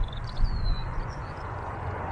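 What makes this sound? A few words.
bird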